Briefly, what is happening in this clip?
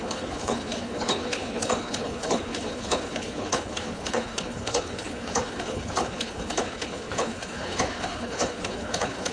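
Automatic tea-bag packaging machine (MP160) running, its mechanism clicking in a steady, even rhythm over a hum.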